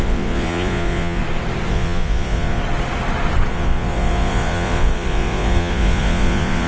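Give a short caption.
Diesel-electric freight locomotives running under load, their engines humming low and steady over the rumble of a long freight train on the track, with wind buffeting the microphone.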